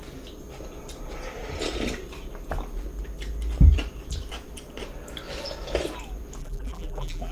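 Eating sounds from cold young-radish water-kimchi noodles and steamed dumplings: chewing, small clicks of utensils on bowls and a few short bursts of slurping noodles and broth, with one dull low thump about three and a half seconds in.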